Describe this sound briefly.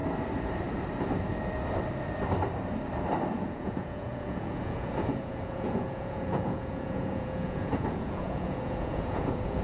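Inside a 1200-series electric train running on, with steady rumble and a motor whine that slowly falls in pitch as the train loses speed. A few rail-joint clacks come through now and then.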